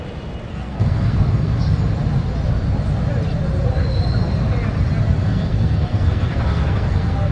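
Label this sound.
ambient rumble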